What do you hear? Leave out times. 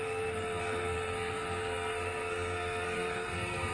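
Honda CBR1000RR's inline-four engine running at a steady high pitch at about 230–245 km/h, under heavy wind rush.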